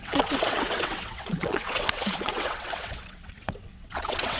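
Water splashing and sloshing beside a kayak as a hooked catfish is netted, in two spells with a short lull between, with scattered sharp splashes.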